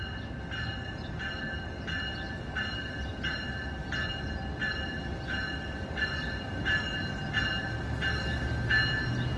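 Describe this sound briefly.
CSX diesel freight locomotive rumbling slowly past.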